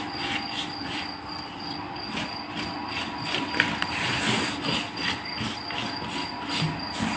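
Silicone pastry brush patting and rubbing ghee onto thin phyllo sheets: a quick, repeated papery slapping and rustling, several strokes a second.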